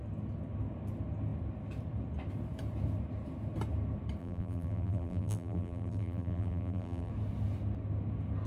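Chopsticks stirring and tossing wet rice vermicelli in a bowl: scattered light clicks against the bowl and soft squishy noodle sounds, over a steady low hum.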